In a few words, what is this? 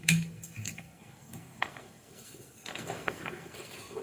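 desoldering gun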